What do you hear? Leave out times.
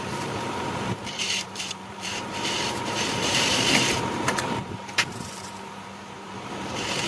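JUKI industrial sewing machine stitching, its motor humming steadily under a noisier stitching sound that comes in spurts.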